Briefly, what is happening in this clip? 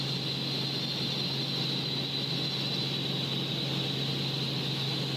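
Helicopter cabin noise in level cruise: the steady, loud drone of the engine and rotor with a high whine on top.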